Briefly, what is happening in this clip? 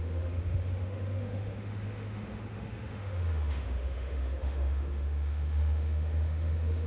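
Street traffic passing a park.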